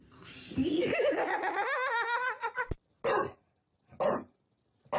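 A person laughing in a high, warbling voice, cut off by a sharp click, then an English bulldog barking in short single barks about once a second, three times.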